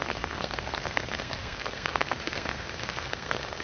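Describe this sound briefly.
Steady rain falling on a river's surface: an even hiss dotted with many small drop ticks.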